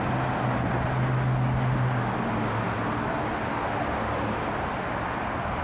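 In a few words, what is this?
diesel train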